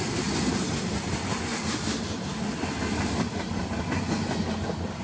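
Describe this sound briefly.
Freight cars of a manifest train rolling past close by: a steady rumble and clatter of steel wheels on the rails, going on without a break as covered hoppers, gondolas and tank cars go by.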